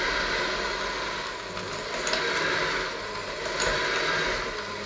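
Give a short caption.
Electric hand mixer running, its beaters working a thick mixture in a stainless steel bowl.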